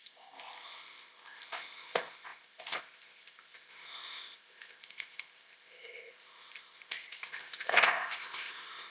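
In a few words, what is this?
wire mesh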